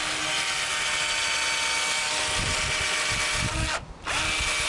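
Cordless drill with a twist bit running steadily, stopping briefly about four seconds in and then starting again.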